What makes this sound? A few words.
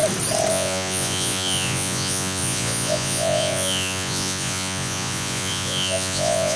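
bird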